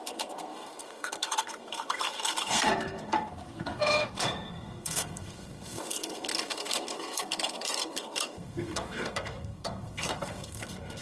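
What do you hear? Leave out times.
Scattered light metal clicks and clinks as a small steel rocket stove and a stainless steel pot of ash are handled and moved about.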